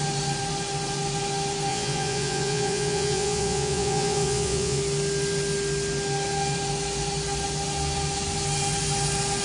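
SUDA MC1325-G3 CNC router engraving aluminum sheet, its spindle running steadily: a continuous whine of several held tones over an even hiss.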